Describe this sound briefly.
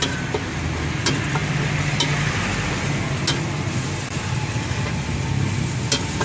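A metal spatula scrapes and clanks against a wok during stir-frying.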